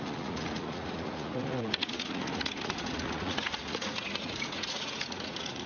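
A metal shopping cart rattling and clattering continuously as it rides a store's cart escalator and is rolled off onto the floor. The sound cuts off abruptly near the end.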